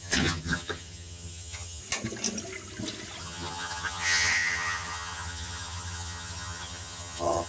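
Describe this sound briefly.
Toilet being flushed: a sharp knock.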